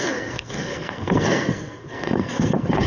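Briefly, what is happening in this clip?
A hiker's footsteps and gear rustling on a grassy mountain slope: irregular soft scuffs, crackles and rustles.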